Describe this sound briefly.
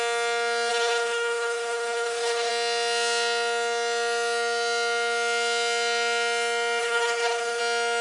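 ACA Cyclone 125 outdoor warning siren wailing loudly at a steady pitch, sounding for a routine siren test.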